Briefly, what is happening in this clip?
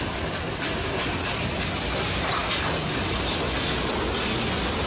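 Loaded freight hopper wagons rolling steadily past close by, their steel wheels clicking over the rail joints in a continuous clickety-clack.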